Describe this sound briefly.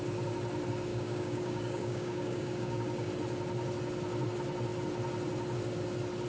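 Wood lathe running at a steady speed, its motor giving an even, unchanging hum with a few steady tones, while a pen blank spins between centres with an abrasive pad held against it during finishing.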